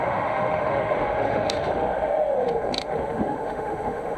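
Motorcycle running steadily while being ridden, with wind rushing over the microphone; the engine note dips briefly about halfway, and a few short sharp ticks come between about one and a half and three seconds in.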